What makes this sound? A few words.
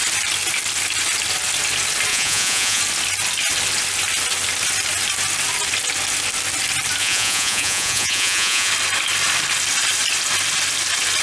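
frying fish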